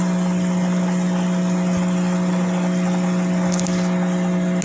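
A faint, steady low electrical hum, with a soft click a little before four seconds in and a sharper click near the end.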